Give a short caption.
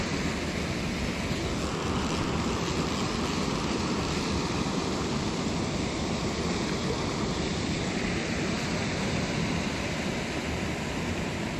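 Steady rush of river water spilling over a low weir.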